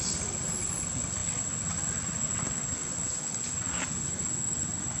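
Steady low rumble of outdoor background noise, with no clear monkey calls.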